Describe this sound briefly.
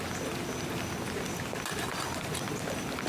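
A few sharp metallic taps of a spoon against a small camp-stove pot and its lid.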